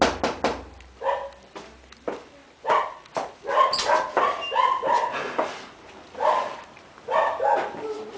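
A quick run of knocks on a glass-paned door, then a dog barking in short, separate barks again and again.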